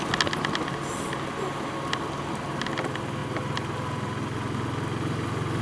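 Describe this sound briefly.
Golf cart running as it drives along a path and across grass: a steady hum with a faint held whine, broken now and then by short rattles and knocks.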